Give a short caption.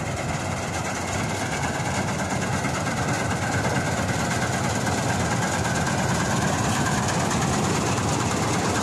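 Self-propelled combine harvester running steadily while harvesting soybeans.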